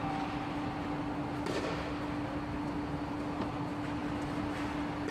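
Tennis balls struck by a racket on an indoor court: two sharp hits, one about one and a half seconds in and one near the end, each with a short echo. A steady low hum runs underneath.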